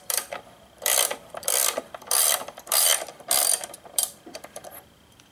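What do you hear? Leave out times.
Ratchet wrench being swung back and forth on a bolt, clicking in about five quick bursts with a few lighter clicks around them.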